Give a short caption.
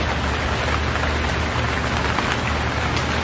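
Rain falling steadily.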